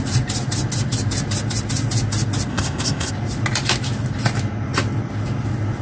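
Kitchen utensil clicking rapidly against a dish or meat, about six light clicks a second for some three seconds, then a few louder separate clicks, over a steady low hum.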